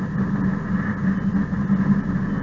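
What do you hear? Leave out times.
ČKD class 742 diesel locomotive's six-cylinder engine running steadily while under way.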